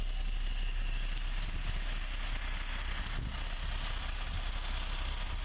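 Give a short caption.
Diesel engine of a 1989 Blue Bird school bus idling steadily.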